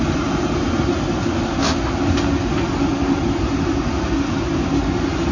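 Ryobi ONE+ 18V hybrid forced-air propane heater running: its fan and propane burner make a steady rushing noise with a constant low hum. Two light clicks come about one and a half seconds in.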